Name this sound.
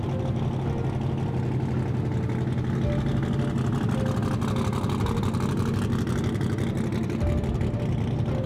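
car engine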